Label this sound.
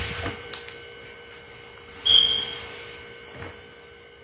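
electrical hum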